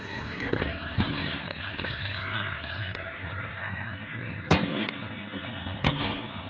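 Aerial fireworks bursting, about nine sharp bangs at uneven intervals, the loudest right at the start and about four and a half seconds in, over a continuous background din.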